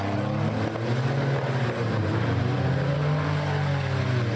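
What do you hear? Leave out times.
Several six-cylinder demolition derby car engines revving up and down at once as the cars push against each other in the mud.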